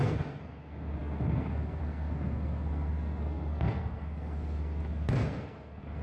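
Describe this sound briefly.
Aerial firework shells bursting: four sharp bangs, the first and last the loudest, with weaker thuds between them over a steady low rumble.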